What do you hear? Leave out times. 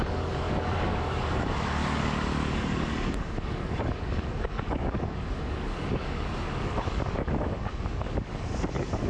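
Yamaha 125 cc scooter's single-cylinder engine running steadily at low city speed, with wind buffeting the microphone and traffic passing around.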